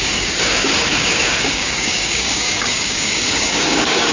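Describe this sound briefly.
SL-SBZB450D chocolate-candy packaging machine running: a steady mechanical hiss and whir from the conveyor and feed section.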